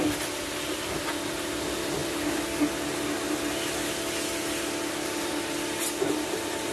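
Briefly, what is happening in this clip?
Pressure washer running steadily, its motor humming under the hiss of the water jet spraying into the rusty steel chamber of a barrel smoker.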